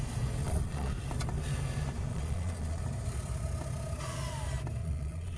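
Low, steady rumble of a car driving slowly, heard from inside its cabin.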